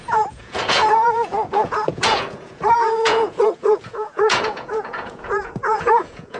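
Dogs barking repeatedly in short, pitched barks, two or three a second, with a few sharp knocks in between.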